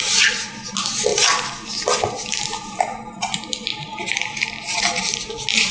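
Foil-covered paper cone crinkling and rustling as it is turned in the hands while a strip of puff pastry is wound around it: a run of irregular soft crinkles and swishes with small sharp clicks.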